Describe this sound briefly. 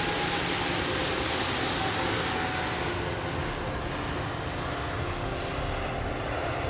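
Boeing 747-8 freighter's four GEnx jet engines running with a loud, steady rumble and hiss as the aircraft rolls along the runway.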